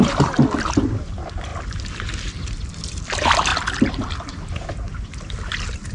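A hand dipping into still lake water from the side of a small boat. A few quick knocks and splashes come in the first second, then a short splash about three and a half seconds in and a single knock just after, with water trickling between.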